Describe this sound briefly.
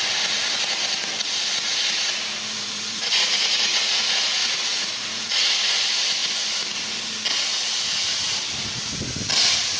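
Air carbon arc gouging on a steel plate seam.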